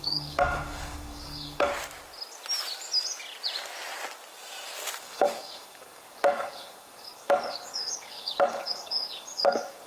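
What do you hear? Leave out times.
Hand-forged T-shaped axe, with a wrought iron body and steel bit, chopping along a cleaved ash log to hew it into a plank.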